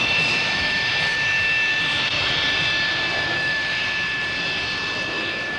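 Jet engine running steadily: a high, even whine with a second, higher tone over a rushing noise, slowly getting quieter in the second half.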